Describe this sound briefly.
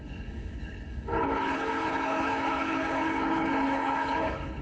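EMD GP9 diesel-electric locomotive.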